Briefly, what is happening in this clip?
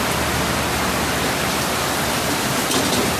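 Noodles being stir-fried in a wok over a gas burner: a steady hiss.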